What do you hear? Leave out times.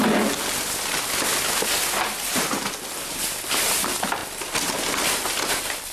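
Rubbish and rubble being disturbed, rustling and crackling continuously with scattered small knocks as a terrier is worked and lifted out of the pile.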